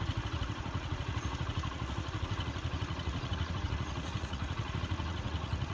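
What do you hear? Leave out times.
A vehicle engine idling steadily, with no change in pace.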